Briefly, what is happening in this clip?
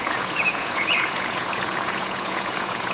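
Thick okra-and-beef stew simmering in a pan: a steady bubbling with many small pops and crackles as the sauce boils.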